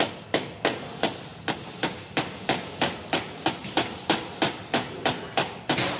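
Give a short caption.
Small hammer tapping a tap-down punch against a dented car body panel during paintless dent repair.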